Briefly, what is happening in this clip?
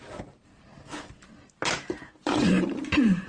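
Hands handling card stock on a cutting mat, with soft paper rustles.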